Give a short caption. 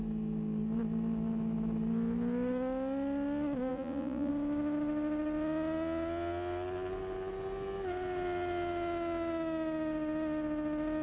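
Yamaha YZF-R6's inline-four engine heard from onboard at high revs, the pitch climbing through the gears and dropping under braking and downshifts.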